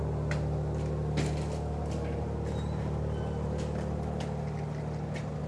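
Ferry engine running with a steady low drone, and a few faint clicks or knocks over it.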